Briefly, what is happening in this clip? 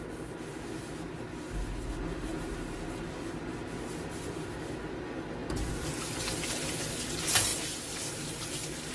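Stainless steel dishes in a steel sink.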